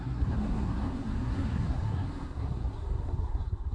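Yamaha FZS V3 motorcycle's 149 cc single-cylinder engine running on the move, its note dropping about halfway through as the bike slows, with wind noise on the microphone.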